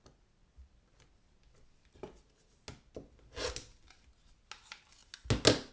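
Craft handling sounds on a cutting mat: a few light clicks, then scraping and rubbing as a rotary cutter and an acrylic quilting ruler are worked along the trimmed pouch and lifted away. The last rub, near the end, is the loudest.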